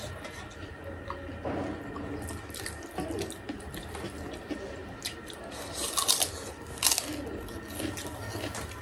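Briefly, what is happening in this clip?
Close-up wet eating sounds: chewing and lip smacking, with fingers mixing rice in steel plates and scattered small clicks and taps.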